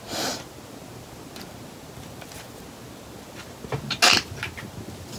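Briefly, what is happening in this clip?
Loud knocks and rustles from the recording phone being handled right at its microphone.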